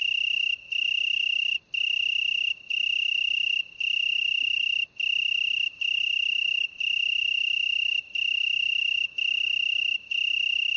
AMB-soir été,grillonRapproché
Close-up recording of a cricket, summer evening, Bourgogne
ambience, cricket, fiel, field-recording, grillon, nature, summer